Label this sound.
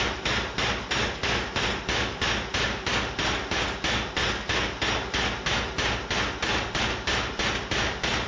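power hammer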